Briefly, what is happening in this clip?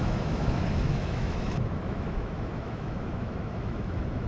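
Ocean surf breaking and washing over rocks as a steady rushing hiss, with wind rumbling on the microphone.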